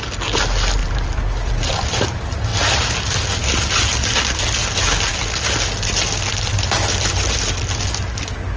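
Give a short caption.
Plastic wrap and bubble wrap crinkling and rustling as hands unwrap parcels by hand, with irregular crackles throughout.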